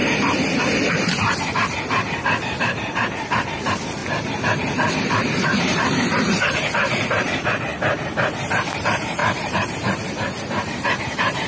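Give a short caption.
Dog panting hard in a quick, even rhythm of short breaths.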